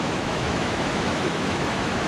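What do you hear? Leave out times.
Ocean surf breaking and washing up a sandy beach, a steady rush of wave noise.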